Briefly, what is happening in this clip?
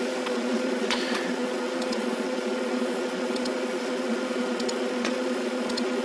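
Steady electrical hum of lab equipment, with a few faint, irregular clicks as a value is keyed in on the oscilloscope's touchscreen keypad.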